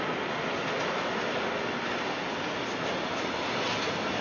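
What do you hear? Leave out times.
Container freight train's wagons rolling past close by at speed: a steady, loud rumble and rattle of wheels on rail.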